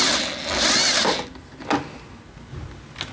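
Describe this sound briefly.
Screws being taken out of a scooter's plastic front cowl: a run of sharp clicks and taps of the tool on plastic and metal.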